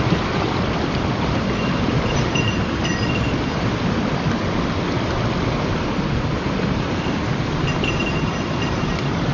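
Mountain stream flowing steadily, an even rush of water.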